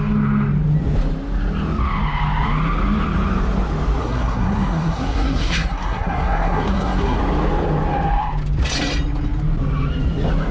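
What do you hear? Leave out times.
1995 Ford Mustang GT drifting, heard from inside the cabin: the V8 revs up and down while the tyres squeal through long slides. A few sharp knocks come from loose jackstands clanking behind the seat.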